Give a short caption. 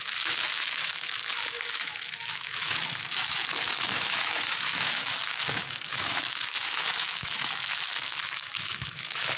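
Plastic bags being crumpled and crinkled continuously.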